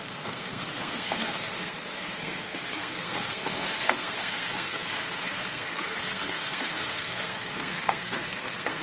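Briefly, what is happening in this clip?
Ground ambotik masala frying in oil in a kadai with onions, tomatoes and green chillies: a steady sizzle.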